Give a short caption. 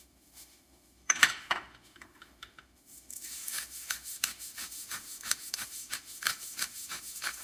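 Hand-twisted pepper mill grinding black pepper.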